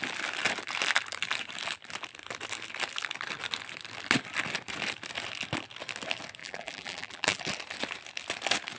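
Plastic wrapping and a kraft-paper mailer crinkling and rustling as hands unwrap a parcel, with many sharp crackles.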